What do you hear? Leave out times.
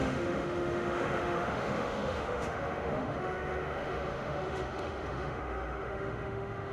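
Diesel engines of loaded trucks labouring uphill: one passing close fades as it pulls away up the climb, while another drones steadily as it climbs toward the road's edge.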